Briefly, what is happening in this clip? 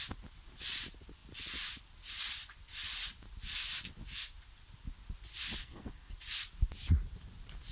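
Straw broom sweeping concrete.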